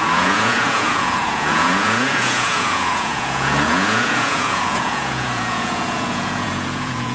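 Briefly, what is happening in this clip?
Compound-turbocharged Subaru flat-four (GT35 and TD05 turbos) running on its first start after a coolant refill.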